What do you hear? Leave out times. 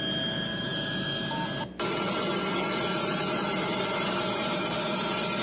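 Steady rushing noise from footage of a fire on the sea in the Gulf of Mexico, played back through a laptop's speakers.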